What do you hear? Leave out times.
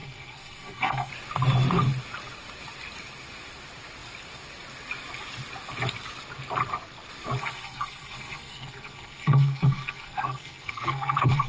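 Canoe paddling at sea: a double-bladed paddle dipping and pulling through the water.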